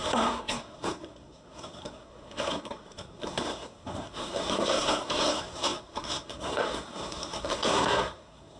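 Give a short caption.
Clear plastic stretch wrap crackling and crinkling as it is pulled off a hand-held roll and wound around a large wooden birdhouse, in irregular bursts with short pauses between pulls.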